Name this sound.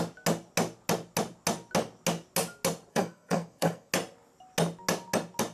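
cleaver chopping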